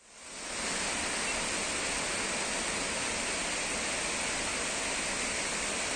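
Steady rush of running water, fading in after a moment of silence and holding at an even level.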